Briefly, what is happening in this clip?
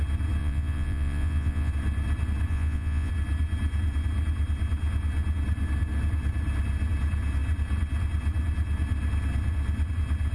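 Cockpit sound of an Airbus (Eurocopter) AS350 B3 single-turbine helicopter in steady flight: a loud, even low rotor drone with a steady high whine over it.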